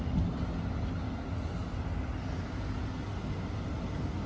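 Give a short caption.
A GWR InterCity 125 High Speed Train rolling past at close range: the Mk3 coaches' wheels rumble on the rails.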